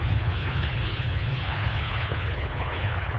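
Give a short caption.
Aircraft engines running loud and steady: a deep rumble under a broad rushing noise that swells and eases slightly.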